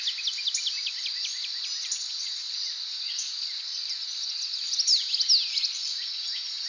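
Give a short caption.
Outdoor nature ambience: many short bird chirps over a steady, high-pitched insect drone.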